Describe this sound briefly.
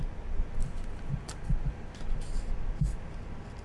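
Hands handling rigid plastic card top loaders and trading cards close to the microphone: scattered light clicks, taps and short plastic scrapes.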